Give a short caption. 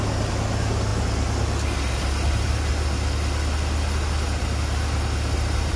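Truck engine idling with the air conditioning switched on and running, without the screech it had the day before.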